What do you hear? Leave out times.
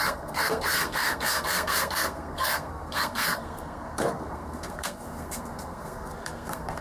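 A hand tool scraping metal on the blower motor's mounting bracket.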